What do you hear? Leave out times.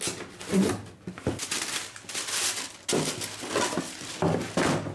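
Paper packaging and tissue paper rustling and crinkling as items are handled and unwrapped in a cardboard box, in two stretches.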